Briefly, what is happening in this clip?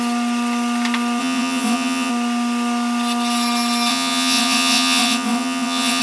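Bench grinder motor running with a steady hum, while a steel screw held in pliers is pressed against the grinding wheel in repeated bursts of harsh, hissing grinding, shortening and flattening the screw.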